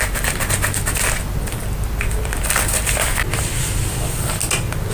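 Scissors snipping open a bubble-padded plastic mailer, then the plastic packaging crinkling as the contents are pulled out. Quick clicks and crackles crowd the first second and a half, with one sharp click near the end.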